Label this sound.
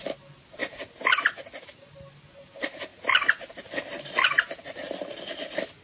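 tablet game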